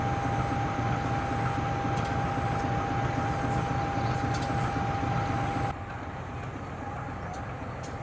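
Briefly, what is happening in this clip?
Passenger train running through the station: a steady low rumble with scattered sharp wheel clicks and a steady high tone.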